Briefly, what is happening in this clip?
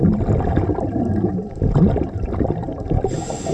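Scuba diver breathing through a regulator underwater.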